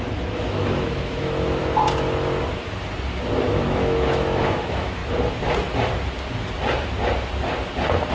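A spoon scraping and tapping bread pudding mix out of a plastic mixing bowl into a foil pan, a run of short scrapes in the second half. A steady hum runs through the first half, with a single knock about two seconds in.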